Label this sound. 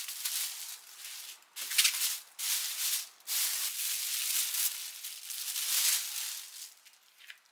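plastic sheet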